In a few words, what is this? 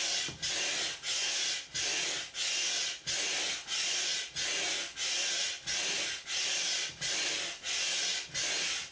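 hand pump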